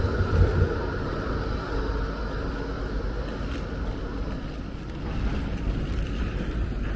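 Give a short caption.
Pedestrian crossing signal ticking slowly.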